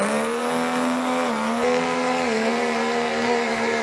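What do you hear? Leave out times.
Hot rod diesel 4x4 pulling truck's engine running hard under load down a pull track.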